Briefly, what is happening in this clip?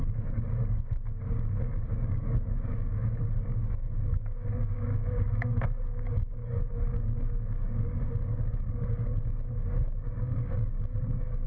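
Steady, loud low rumble of wind and road noise on a camera mounted on a moving bicycle, with road traffic running alongside.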